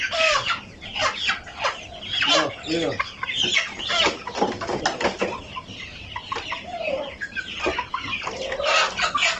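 A flock of Tiger chickens clucking, with short rising-and-falling calls repeating many times.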